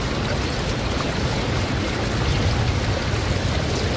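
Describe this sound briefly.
Steady rushing background noise, like running water.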